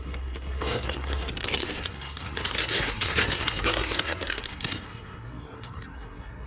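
A plastic crisp packet crinkling and rustling as it is handled, for a few seconds from about half a second in, followed by a few light ticks.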